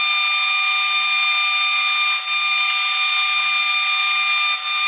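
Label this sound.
table saw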